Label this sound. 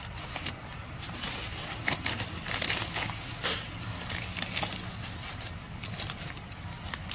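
tissue paper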